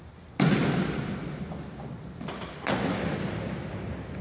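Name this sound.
drill team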